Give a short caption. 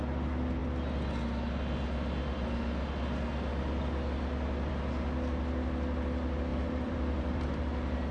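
Compact crawler excavator's diesel engine running steadily under working load while the hydraulic boom and bucket dig into sand; the drone shifts slightly in pitch now and then, with a few light knocks.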